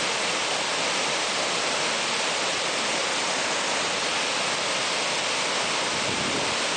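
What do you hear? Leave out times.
Salto Baiguate waterfall pouring into its plunge pool, a steady rush of falling water.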